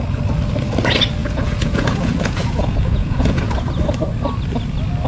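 Domestic ducks and chickens flapping their wings in short bursts, the loudest about a second in, over a steady low noise.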